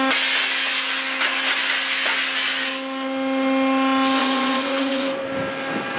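Rebar shearline conveyor machinery running: a steady motor whine that drops out and comes back, with stretches of rushing mechanical noise and a brief high hiss about halfway through.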